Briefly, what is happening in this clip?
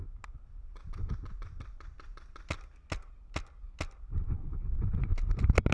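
Paintball markers firing.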